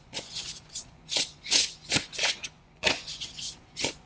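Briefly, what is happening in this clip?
A deck of oracle cards being shuffled by hand.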